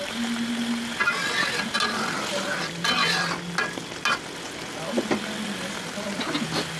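Metal spatula scraping and clicking against a wok while stirring fried eggs in simmering chili sambal, which sizzles and bubbles throughout; a steady low hum runs underneath.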